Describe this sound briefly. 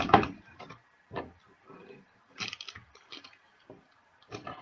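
Stiff clear plastic blister packaging being handled and pulled apart.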